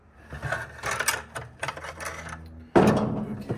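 Scattered metallic clicks and clanks of hands and tools working at a tractor's transmission fill plug and fluid pail, with one loud clunk a little after two and a half seconds in that dies away over about a second.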